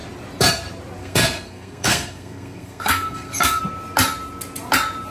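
Hammer beating out damaged car body sheet metal in steady blows, nine strikes about two-thirds of a second apart. From about two and a half seconds in, the blows ring with a clear metallic tone.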